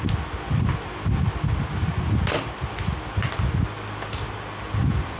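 Handling noise: irregular soft low bumps and four sharp clicks about a second apart, as marker pens are moved about.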